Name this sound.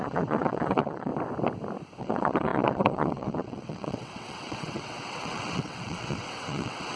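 wind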